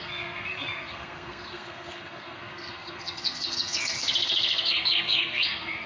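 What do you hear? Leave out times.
Songbirds singing: a few short chirps.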